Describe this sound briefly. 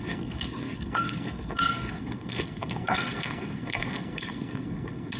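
Close-up mouth sounds of chewing crunchy puffed cereal, with sharp crunches scattered irregularly throughout.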